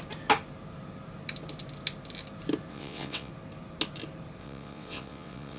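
Light clicks and taps of small plastic parts as a 3D-printed wheel is pressed onto a toy car and the car is handled, coming singly and in small clusters at irregular intervals, the sharpest about half a second in.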